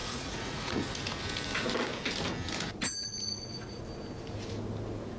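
Irregular clicks and rustles, then a desk call bell struck once about two and a half seconds in, ringing with several high tones that fade over about a second and a half.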